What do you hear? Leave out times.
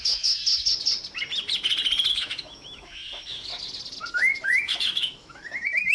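Chestnut-capped babbler singing.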